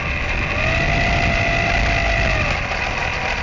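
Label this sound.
electric motor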